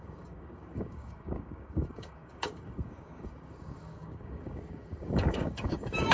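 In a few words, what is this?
wind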